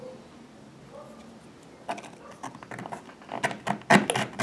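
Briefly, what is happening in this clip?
Hand work on a short piece of PVC pipe: scattered knocks and clicks of handling on a workbench.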